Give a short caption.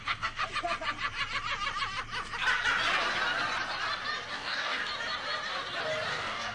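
Laughter in a fast run of short, evenly spaced ha-ha pulses.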